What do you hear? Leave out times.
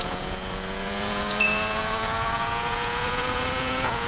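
2019 Yamaha R6's 599cc inline-four accelerating, its pitch climbing steadily through the revs.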